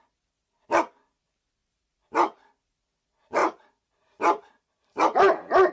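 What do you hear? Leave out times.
A dog barking repeatedly: single barks with short pauses between them.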